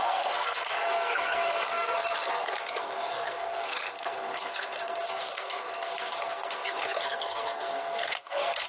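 A steady high-pitched electric whine with scattered clicks and taps of tools and metal parts being handled. The whine cuts off about eight seconds in.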